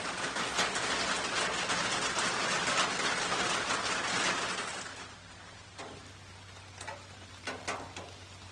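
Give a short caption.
Steady heavy rain pattering down.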